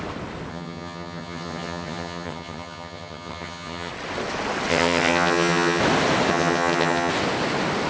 Lanyu Township, Taitung County - In the dock
In the dock, Waves and tides
Zoom H2n MS +XY